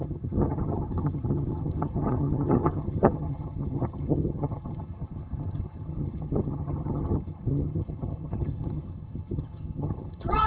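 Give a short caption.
Horse's hoofbeats at an extended trot on a dirt arena, an irregular run of dull knocks.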